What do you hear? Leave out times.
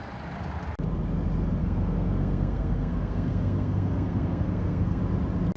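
Steady low drone of road and engine noise inside a car's cabin while driving at speed on a highway.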